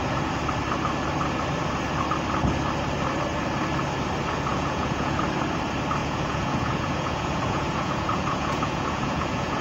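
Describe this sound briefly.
Car engine running steadily in gear with a jacked-up front wheel spinning freely, and a steady noise from the wheel hub where it should be silent, which the owner takes for a worn wheel bearing.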